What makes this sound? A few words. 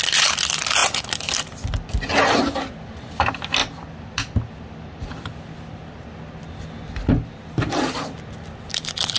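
card pack wrapper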